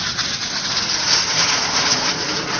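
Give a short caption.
A military aircraft's engine during a low pass at an air show.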